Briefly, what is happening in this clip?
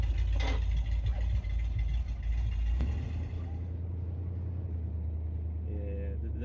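Two car doors thump shut.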